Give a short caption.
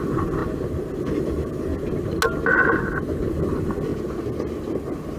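Steady low rumbling noise of water and wind on the microphone, muffled as if heard through a waterproof camera case, with a few sharp knocks.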